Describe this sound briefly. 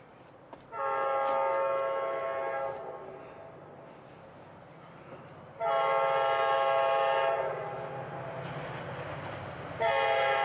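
An NJ Transit diesel train's air horn sounding the grade-crossing signal as it approaches: long, long, short, long. A low engine rumble runs under the horn.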